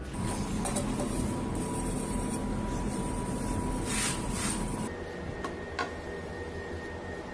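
A pad rubbing along a steel katana blade: faint scraping, with a couple of short strokes a little after three and a half seconds in, over a steady faint hum.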